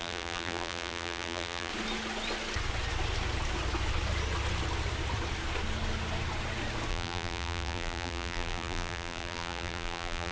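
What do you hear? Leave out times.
Steady sound of water.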